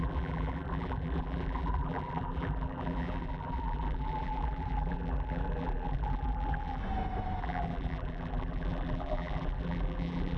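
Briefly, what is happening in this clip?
BMW E92 M3's V8 engine heard from inside the stripped, roll-caged cabin, pulling hard at high revs.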